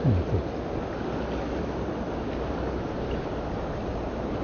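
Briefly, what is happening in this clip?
Mountain river water rushing steadily over rocks, with a few brief knocks and low thumps on top.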